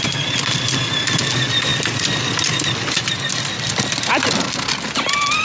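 Battery-powered ride-on toy pickup truck driving along: its electric motor and gearbox give a steady high whine over a low hum, with irregular clicks and knocks from the plastic wheels rolling over the asphalt.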